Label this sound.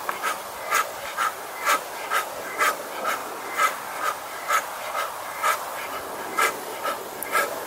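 breathing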